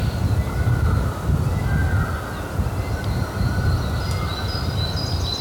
Morasko, Poligonowa Road - forest regularities
when listened to carefully despite the first impression of chaotic sound structure turns out to be rather organized. most birds sing in regular intervals.